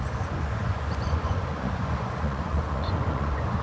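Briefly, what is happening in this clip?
Steady road and traffic noise of a vehicle driving along a street, a constant low rumble with a few faint short high chirps.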